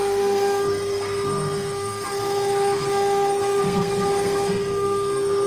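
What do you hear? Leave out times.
CNC router spindle running with a steady high-pitched whine while its bit carves lettering into a wooden board. A rougher cutting noise comes and goes underneath.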